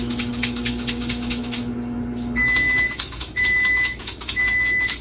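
Microwave oven humming as it runs, then shutting off a little under two and a half seconds in and giving its end-of-cycle beep three times, about a second apart: the one-minute heating is done. A faint rapid ticking runs underneath.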